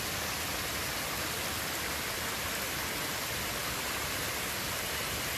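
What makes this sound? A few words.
stream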